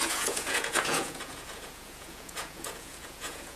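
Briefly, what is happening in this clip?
Hands handling a Depron foam model aircraft: scattered rubbing, scraping and light knocking of foam parts and servo leads as the wing is fitted onto the fuselage, coming and going with quieter stretches between.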